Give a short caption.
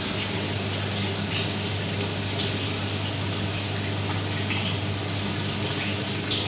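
Water pumped into a hydroponic ebb-and-flood bucket, bubbling and gurgling up at the inlet as the bucket fills, over a steady low pump hum.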